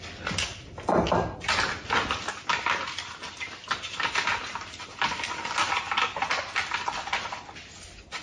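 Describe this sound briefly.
Plastic seasoning sachets crinkling and rustling as they are snipped open with scissors and squeezed out over bowls of rice noodles.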